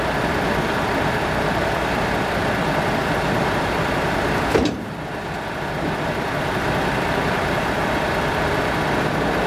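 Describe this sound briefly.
Forklift engine running steadily at close range while it works a lumber bundle off a flatbed trailer.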